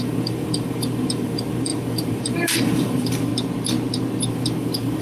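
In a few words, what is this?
oven timer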